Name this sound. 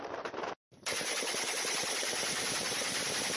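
rifle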